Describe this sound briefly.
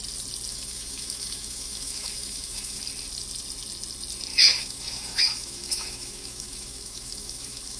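Shrimp frying in melted butter in a small skillet.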